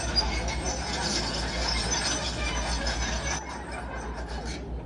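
Tracked excavator moving on its steel tracks: the tracks squeal and clank over a low diesel engine drone, easing off a little after about three and a half seconds.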